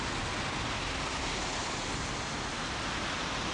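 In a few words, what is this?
traffic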